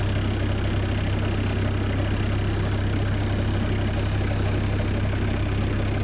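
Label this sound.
skid steer engine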